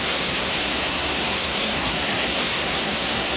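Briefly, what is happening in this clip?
Steady rushing noise of a waterfall.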